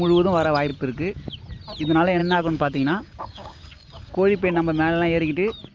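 Chicken calling: three drawn-out calls of about a second each, steady in pitch with a wavering quality.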